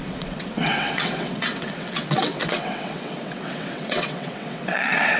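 Mug and spoon clinking while coffee is made: a few light clicks early on, two sharp clinks about two seconds in, another about four seconds in, then a short rushing noise near the end.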